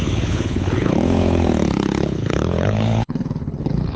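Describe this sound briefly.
Kawasaki KX450 dirt bike's single-cylinder four-stroke engine heard from on board, revving up and easing off under throttle on loose mulch.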